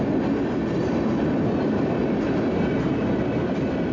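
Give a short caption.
Freight cars rolling through a grade crossing: a steady rumble and clatter of wheels over the rail joints.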